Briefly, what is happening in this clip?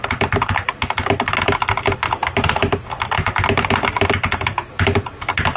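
Typing on a Tom680 mechanical keyboard with lubed Gateron Black linear switches, lubed stock stabilizers, an acrylic plate, tape and foam mods, and dye-sub PBT Cherry-profile 2048 keycaps: a steady stream of keystrokes with a few brief pauses.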